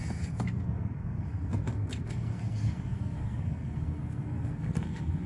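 Steady low rumble, with a few light taps and rustles as a cat bats at a straw on a cloth car seat.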